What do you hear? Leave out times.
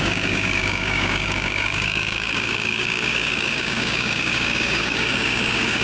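Small electric motor and gearing of a homemade toy tractor running steadily with a high whine that wavers in pitch as it pulls a suhaga leveller through loose soil.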